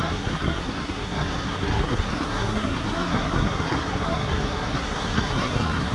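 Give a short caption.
Wind rushing over the microphone of a motorcycle cruising at highway speed in strong crosswinds, with the bike's engine and tyres running underneath as a steady low drone.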